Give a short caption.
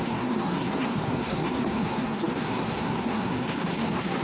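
Motorcycle engines running at a steady cruise with road noise.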